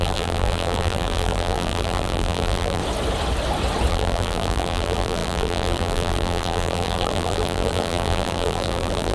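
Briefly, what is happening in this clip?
Small stream flowing with a steady trickle of running water.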